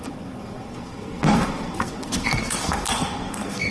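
Table tennis ball clicks: one sharp hit about a third of the way in, then a few lighter taps, with two brief high squeaks in the second half.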